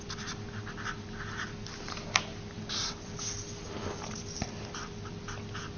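Sharpie felt-tip marker writing on paper: quiet, short, irregular scratchy strokes with small pauses between them, over a faint steady hum.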